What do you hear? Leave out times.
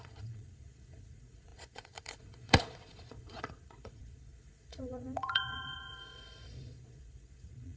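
A cardboard cosmetics box and a plastic cushion compact being handled.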